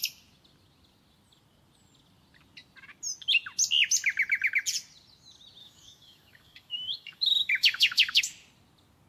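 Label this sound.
songbird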